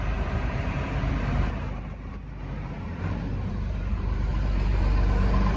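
Tractor engine running with a steady low rumble as it drives off. There are a few uneven bumps around two seconds in, and engine noise grows louder near the end as another vehicle comes close.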